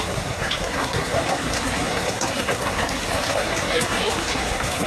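Steady rain falling, with scattered drips ticking through it; a hen clucks briefly at the very start.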